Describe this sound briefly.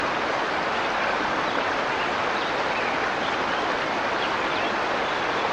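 Sierra Nevada mountain creek flowing: a steady, even rush of water with faint small splashes.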